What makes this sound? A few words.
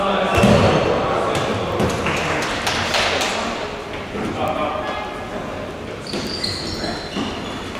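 futsal game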